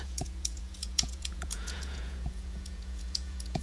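Computer keyboard being typed on: irregular light key clicks, over a faint steady electrical hum.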